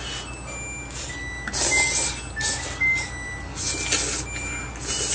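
Jjapaghetti noodles being slurped from chopsticks: several short, hissy slurps.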